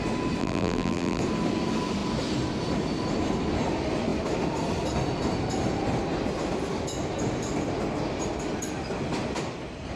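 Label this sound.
subway train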